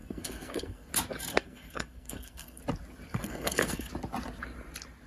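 Close-miked chewing and biting of fries covered in chocolate and marshmallow sauce: faint, scattered small clicks and crunches.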